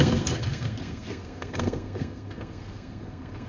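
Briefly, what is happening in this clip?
Scattered clicks and knocks of laboratory equipment being handled.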